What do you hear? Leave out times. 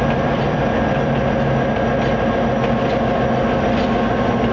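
EMD SD50 diesel-electric locomotive running under way with its train.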